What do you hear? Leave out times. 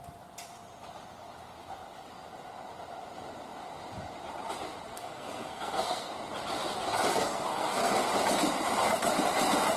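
Kintetsu 80000 series Hinotori electric limited express passing through the station at speed without stopping.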